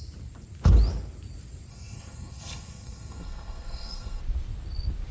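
Jungle ambience: scattered short bird chirps and whistles over a steady high insect drone. A single sharp knock about half a second in, louder than anything else, and a few soft low thuds near the end.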